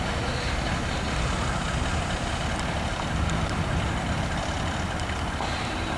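Steady low rumble of a standing freight train's diesel locomotives idling in the distance.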